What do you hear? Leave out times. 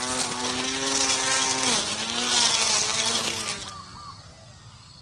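Portable battery-powered electric grass trimmer's motor running with a high whine, its pitch wavering.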